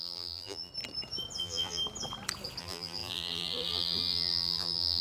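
Insects trilling in a fast, pulsing, high buzz that grows louder and steadier in the second half, with a short run of bird chirps about one and a half seconds in.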